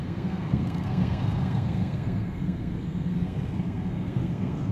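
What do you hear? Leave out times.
Steady engine and road rumble heard inside a small car's cabin as it drives along a city street. A few brief louder sounds come through at intervals.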